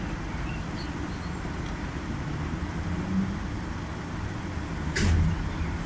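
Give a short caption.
Commercial front-loading washing machine in its wash phase: the motor hums steadily as the drum tumbles wet laundry through the water.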